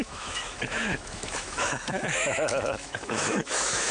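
Men laughing and exclaiming in several short bursts about a second apart, without clear words.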